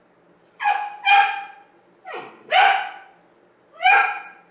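Puppy barking: five short, high barks in loose pairs with pauses between.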